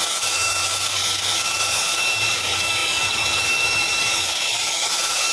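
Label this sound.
drill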